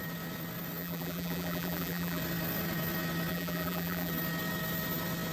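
Helicopter engine and rotor noise heard from inside the cabin in flight: a loud, steady drone with a strong low hum and a thin high whine above it.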